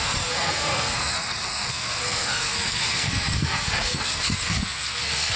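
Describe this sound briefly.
Water from a garden hose nozzle spraying onto the hot embers of a burned-out tree stump, hissing steadily as it flashes into steam. Gusts of wind buffet the microphone with low rumbles.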